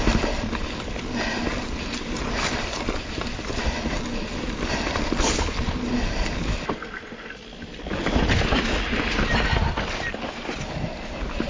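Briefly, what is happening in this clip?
Mountain bike riding over rough singletrack: tyres crunching over dry leaves, roots and rocks, with many small knocks and rattles from the bike over the bumps.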